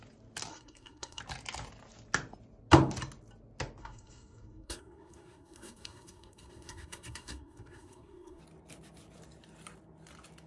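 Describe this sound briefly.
Kitchen knife working on a plastic cutting board as whole fish is cleaned and filleted: irregular taps, clicks and scrapes, with a few louder knocks.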